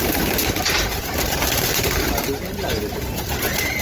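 Dab wali domestic pigeons cooing in a loft, with sharp clicks and scuffles from the birds moving about, busiest in the first second.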